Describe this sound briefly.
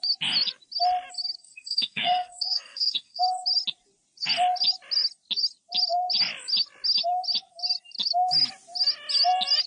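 Recorded night-bird lure calls of the greater painted-snipe and a rail playing together.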